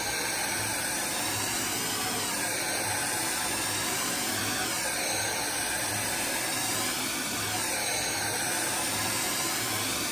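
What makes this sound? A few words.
hair dryer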